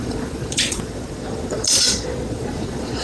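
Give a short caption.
Close-miked mouth sounds of a person biting and chewing food, a few short wet smacks spaced out.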